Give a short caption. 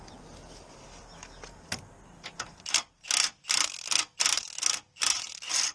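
Hand ratchet wrench clicking in quick runs of strokes while a front suspension bolt is undone.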